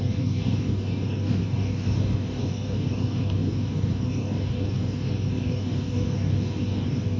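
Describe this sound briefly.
Steady cabin noise of an airliner in flight, engines and airflow running evenly with a strong low hum and a few constant higher tones, heard from inside the cabin while the plane descends on its approach to land.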